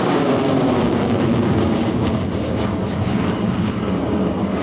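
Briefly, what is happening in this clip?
Eurofighter Typhoon's twin EJ200 jet engines at full power, a loud steady jet roar through take-off, climb-out and a banked pass overhead.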